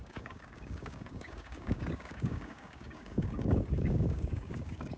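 Horse hooves clip-clopping while it pulls a cart over soft plowed ground. Gusts of wind buffet the microphone, heaviest a little past the middle.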